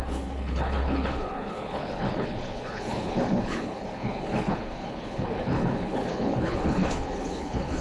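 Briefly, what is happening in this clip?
Low-floor city tram running along street track, heard from inside the car: a steady rolling rumble with occasional knocks from the wheels and rails.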